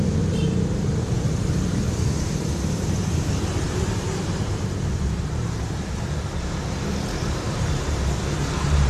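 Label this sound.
vehicle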